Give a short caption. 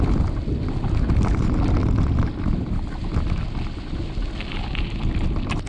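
Wind buffeting a bike-mounted camera's microphone while a mountain bike rolls over a gravel dirt road: a steady low rumble with scattered small rattles and clicks.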